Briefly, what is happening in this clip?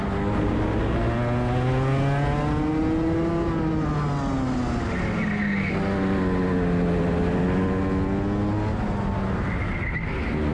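Rotax 125cc two-stroke kart engine at racing speed, its revs climbing and falling several times as the kart accelerates along the straights and lifts off into the corners. A few short, high squeals cut in.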